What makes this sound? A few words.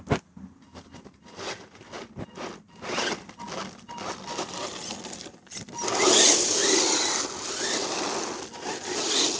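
RC car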